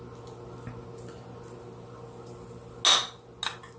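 A metal spoon clinks sharply once against a ceramic plate about three seconds in, then taps it again more lightly, as chopped ham is scraped off into a mixing bowl. Otherwise quiet room tone with a faint steady hum.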